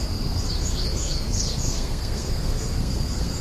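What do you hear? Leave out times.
Insect chorus: a steady high trill with quick repeated chirps above it, over a low background rumble.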